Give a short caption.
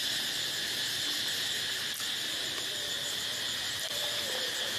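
Steady, high-pitched chorus of crickets chirring without a break, with a few faint sharp clicks scattered through it.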